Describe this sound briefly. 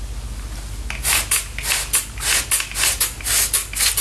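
Plastic trigger spray bottle spritzing water onto wet hair.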